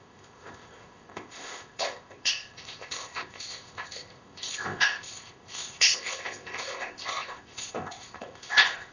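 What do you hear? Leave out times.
Ratchet wrench clicking in quick runs on bolts, with metal clinks.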